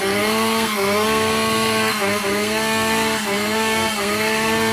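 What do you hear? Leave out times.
Shindaiwa 1048S 48cc two-stroke chainsaw starts up and runs at high revs.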